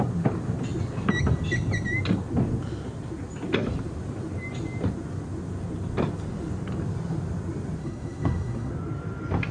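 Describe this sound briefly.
Narrow-gauge train running along the track: a steady low rumble with irregular clicks and knocks, and short high squeals now and then.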